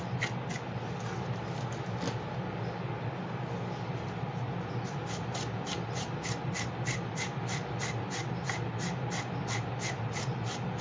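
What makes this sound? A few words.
brush scrubbing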